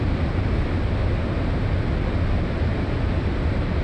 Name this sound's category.
Sound effects > Natural elements and explosions